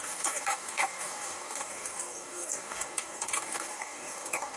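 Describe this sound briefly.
Handling sounds while a light bracket is fitted.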